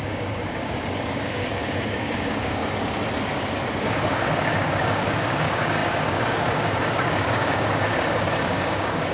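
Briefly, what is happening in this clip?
Heavy truck engine idling with a steady low rumble.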